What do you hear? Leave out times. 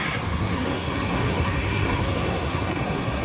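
Tractor engine running steadily under load while pulling a rotary cutter (brush hog) that is mowing, its spinning blades chopping grass and brush.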